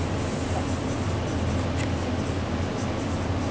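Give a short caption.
Dry-erase marker writing on a whiteboard: short strokes of the tip on the board.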